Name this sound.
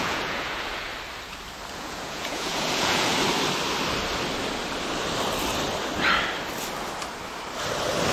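waves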